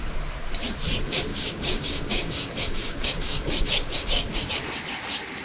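Farrier's flat steel rasp filing a shod horse's hoof in fast, even strokes, about five a second. The strokes start about a second in and stop shortly before the end.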